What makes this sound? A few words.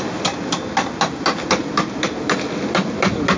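hammer and anvil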